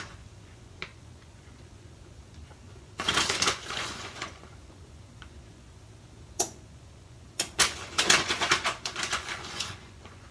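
Hands rustling through shredded cheese and scattering it over a lasagna in a glass baking dish: two spells of quick, crackly rustling, with a few single clicks between them.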